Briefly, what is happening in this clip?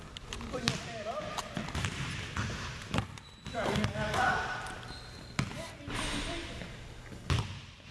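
A basketball being dribbled on a hardwood gym floor: a run of irregular sharp bounces, with voices talking in the background.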